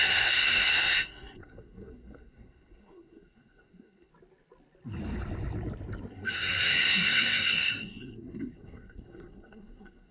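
Scuba diver breathing on a regulator in an OTS Guardian full-face mask: two loud hissing breaths about six and a half seconds apart, with a low rumble of exhaled bubbles starting shortly before the second.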